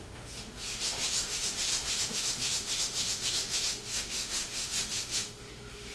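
A bare hand rubbing fast back and forth along a freshly oiled wooden axe handle, a hissing swish on each stroke, about five strokes a second. It starts about half a second in and stops shortly before the end. The friction heats the oil so it soaks into the wood.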